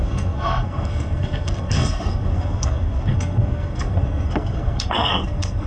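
Person eating boiled lobster claw meat: close chewing with scattered small clicks, and a few short noisy bursts, the strongest about five seconds in.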